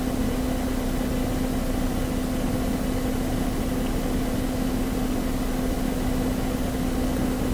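Steady background hum and hiss with one constant low tone, unchanged throughout and with no distinct handling clicks.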